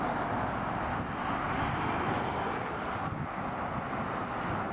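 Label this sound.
road traffic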